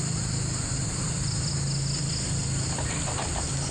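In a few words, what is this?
insects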